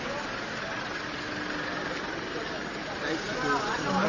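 Street traffic noise from cars and SUVs rolling slowly along a crowded street, with engines running. Voices from the crowd are mixed in, growing clearer near the end.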